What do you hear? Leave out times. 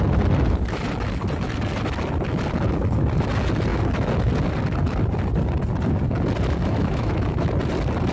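Wind buffeting the microphone at the open door of a fast-moving express coach, mixed with the train's steady running noise; it starts after a brief silent gap.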